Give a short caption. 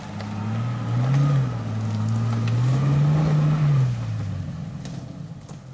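Jeep Wrangler TJ's engine pulling at low revs as it crawls through a ditch.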